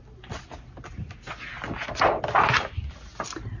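Pages of a hardcover picture book being turned and handled: a run of paper rustles and soft knocks, loudest a little past halfway.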